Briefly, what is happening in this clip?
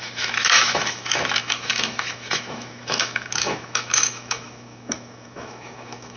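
Small plastic toy pieces clicking and tapping on a wooden tabletop as they are handled and fitted together.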